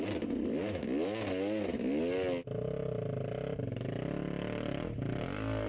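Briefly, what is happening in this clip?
Dirt bike engines on a steep rocky trail climb, first heard up close, revving up and down repeatedly under constant throttle changes.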